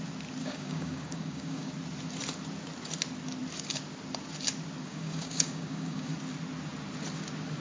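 Horsfield tortoise biting and tearing crisp lettuce leaves with its beak: about half a dozen faint, sharp crunches and snips, loudest a little past the middle, over a low steady hum.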